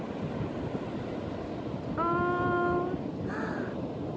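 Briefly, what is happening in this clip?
Ocean surf washing steadily up the beach.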